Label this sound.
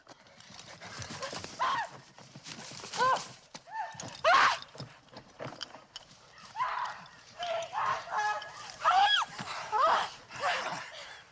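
horses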